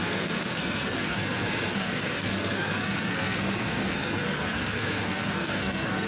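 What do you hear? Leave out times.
Samosas deep-frying in hot oil in a pan: a steady sizzle with a few faint small pops.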